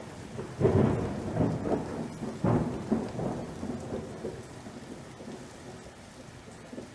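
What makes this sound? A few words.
thunder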